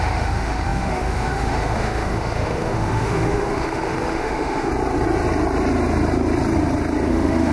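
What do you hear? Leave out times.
Eurocopter EC135 air-ambulance helicopter lifting off and climbing away overhead: steady turbine whine and rotor noise.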